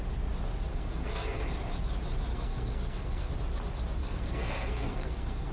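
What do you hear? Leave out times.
Pencil shading on paper: a steady scratchy rubbing of graphite strokes going back and forth, louder in a few short spells.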